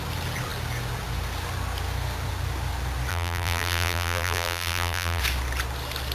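Pool water splashing and streaming off a person wading through the shallow end and climbing out up the pool steps, loudest for a couple of seconds about three and a half seconds in, over a steady low hum.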